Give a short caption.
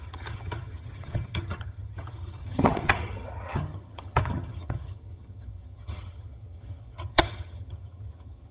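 Handling noise from the plastic housing of a Beurer humidifier being turned over and moved on a wooden tabletop: irregular clicks, scrapes and knocks.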